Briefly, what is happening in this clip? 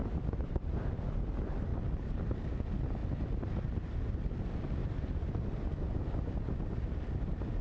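Heavy wind buffeting the microphone of a moving motorcycle at road speed: a steady low rumble.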